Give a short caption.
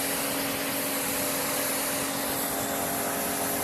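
Kärcher K5 electric pressure washer running with a steady motor hum while its lance sprays a high-pressure water jet onto concrete, now at full pressure after its high-pressure pump was repaired.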